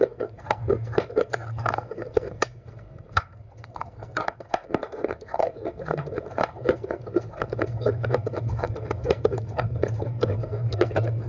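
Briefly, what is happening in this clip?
Close-up crunching and chewing of wet clay pot pieces: rapid, crisp crunches one after another.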